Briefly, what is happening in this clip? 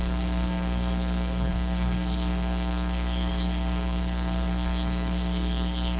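Steady electrical mains hum from the nest camera's audio, with faint high wavering chirps throughout.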